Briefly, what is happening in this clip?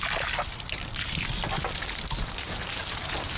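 Hand digging and planting: a spade scraping and soil being tipped and handled.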